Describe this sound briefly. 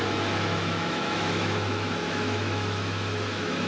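Motorboat engine running steadily under way.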